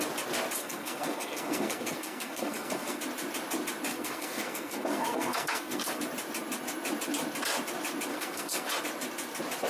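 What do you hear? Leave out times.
Train running noise heard from inside the driving cab of a double-deck regional train's control car.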